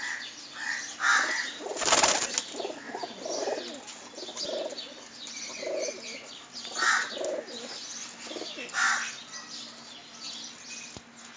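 Domestic pigeons in a loft cooing, with a loud burst of wing flapping about one and a half seconds in and short, higher bird chirps scattered through.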